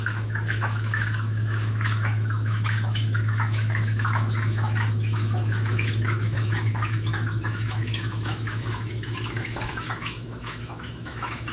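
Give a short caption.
Water running down the glass panel of a water-wall fountain and splashing into its pebble-filled basin.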